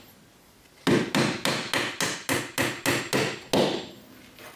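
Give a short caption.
Claw hammer driving nails into the wooden top bars of beehive frames held in an assembly jig. A couple of blows come first.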